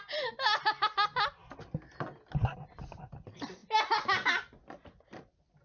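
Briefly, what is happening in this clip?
Laughter in three bursts.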